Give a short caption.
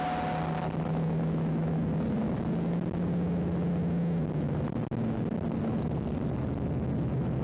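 Work boat's engines running steadily under way, their hum stepping up and down a little, over rushing water and wind on the microphone.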